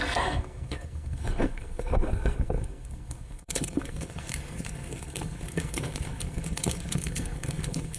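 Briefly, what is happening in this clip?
Wood fire burning, with a low steady rumble of flames under scattered crackles and pops.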